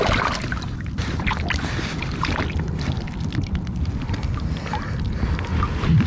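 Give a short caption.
A small rainbow trout splashing at the surface as it is played in beside a float tube.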